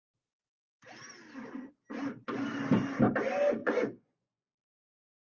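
Cordless drill driving a screw into wooden floor blocking: a softer run of about a second, a short blip, then a louder run of nearly two seconds whose pitch wavers as the screw bites, stopping suddenly.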